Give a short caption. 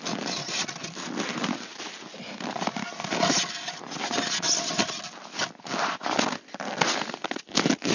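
Packed snow crunching and scraping as it is dug away by gloved hands, in irregular crunches and scrapes.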